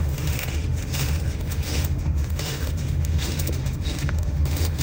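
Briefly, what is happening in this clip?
A tabby cat biting and chewing dried baby's breath stems: a quick run of dry crunches and clicks over a steady low hum.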